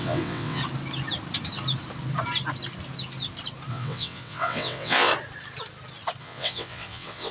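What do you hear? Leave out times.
Chickens clucking, with many short high chirps scattered throughout.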